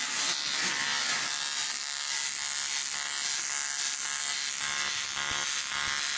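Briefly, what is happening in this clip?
Automatic TIG welding arc running on an aluminum cylinder's circular end-cap seam: a steady electric buzz.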